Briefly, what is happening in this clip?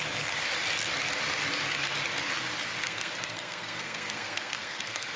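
Model freight cars rolling along the layout track.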